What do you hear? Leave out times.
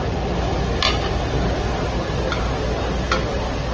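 Metal tongs clicking against a grill plate as pumpkin slices are laid down: a few sharp ticks.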